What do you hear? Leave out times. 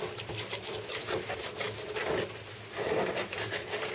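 Notched corrugated cardboard strips being slid into each other's slots: irregular scraping, rubbing and light taps of cardboard on cardboard.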